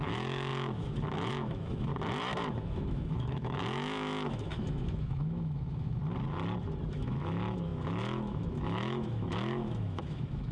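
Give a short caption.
Formula Offroad buggy's engine revving hard and repeatedly under load as it climbs a steep dirt hill.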